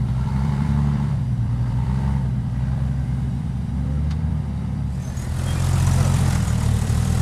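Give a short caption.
Jeep engine working at low revs as it crawls up a rock ledge, its pitch rising and falling with the throttle.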